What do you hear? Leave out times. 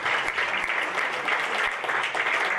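A roomful of people applauding.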